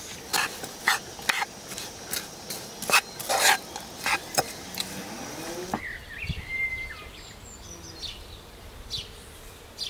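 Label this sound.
knife chopping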